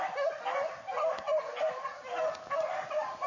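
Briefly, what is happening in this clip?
A pack of beagles baying in full cry as they run a rabbit, many hound voices overlapping in rapid calls.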